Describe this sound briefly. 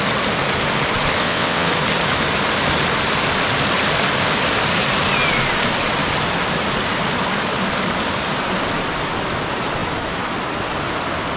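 Big river rushing and churning, a steady noisy roar of water.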